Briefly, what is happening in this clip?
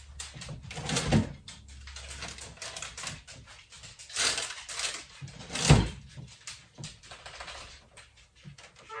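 Food and containers being moved around in an open refrigerator: quick clicks and taps.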